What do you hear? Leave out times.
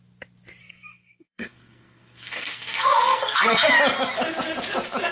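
A few faint clicks.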